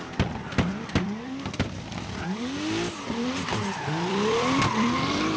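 Two drift cars' engines revving up and down again and again through a tandem drift, over a hiss of tyres squealing and skidding, with several sharp pops in the first two seconds and one more near the end.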